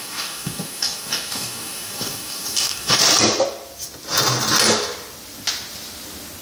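Pull-down kitchen faucet: the spray head's hose is pulled out of the spout and slid back in, two rustling, rattling strokes of about half a second each, the second ending in a sharp click as the head docks.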